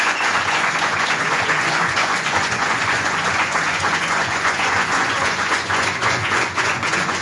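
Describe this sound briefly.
A small crowd applauding steadily, many hands clapping together without a break.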